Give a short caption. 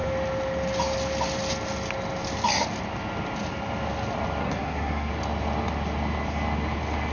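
E2-series Shinkansen heard from inside the passenger cabin while running: a steady low rumble, with a whine that rises slowly in pitch as the train gathers speed.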